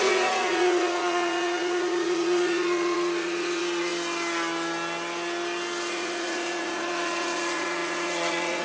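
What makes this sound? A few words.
power planer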